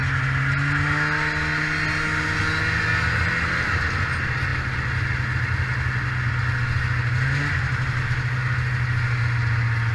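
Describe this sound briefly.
1995 Polaris Indy 500 snowmobile's two-stroke twin engine running on the trail, its pitch rising and falling with the throttle.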